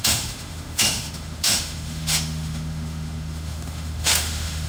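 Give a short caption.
Machete chopping into leafy branches: six sharp swishing strikes.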